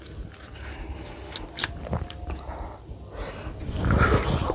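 Close-up eating sounds: small clicks and taps of fingers handling a piece of bhatura in chole, then a louder wet bite and chewing near the end.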